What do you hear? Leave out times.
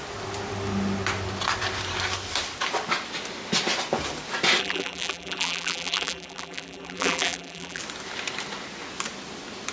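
Archival linen tape and brittle old backing paper being handled and pressed down by hand on a wooden mirror back: intermittent rustling, crinkling and rubbing, with scattered sharp clicks.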